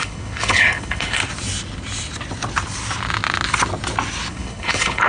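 Pages of a photobook being turned by hand: paper rustling and scraping, with a few small clicks and one sharp snap about five seconds in, the loudest moment.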